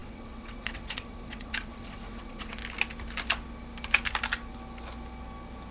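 Computer keyboard keystrokes in short scattered runs, with a quick burst of several keys about three and a half seconds in, over a low steady hum.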